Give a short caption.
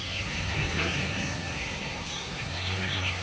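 Small birds chirping over a low vehicle engine hum that swells and eases as the boat trailer is slowly moved.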